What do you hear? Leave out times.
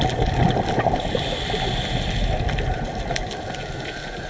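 Muffled underwater wash of water moving around a camera held underwater, with scattered small clicks and pops.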